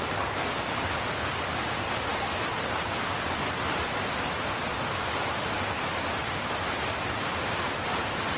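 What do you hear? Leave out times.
Heavy, steady rain.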